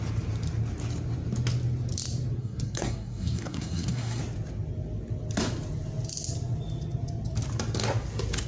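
Hands opening a taped cardboard shipping box: scattered sharp clicks and rustles of cardboard flaps and paper, over a steady low hum.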